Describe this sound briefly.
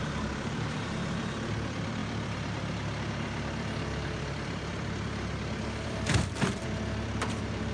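Same Explorer 85 tractor's diesel engine running and revving under load as its front loader scoops and lifts manure.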